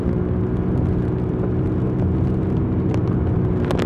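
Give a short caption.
Car being driven, recorded onboard: steady engine and road rumble.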